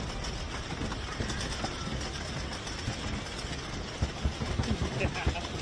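Wooden roller coaster train being hauled up the chain lift hill: a steady mechanical rattle of the lift chain with repeated clacks, which grow sharper in the last couple of seconds as the train nears the crest.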